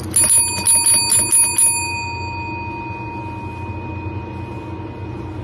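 Chrome desk service bell struck by a cat's paw: about six quick dings in under two seconds. Its ring then fades slowly over the next few seconds.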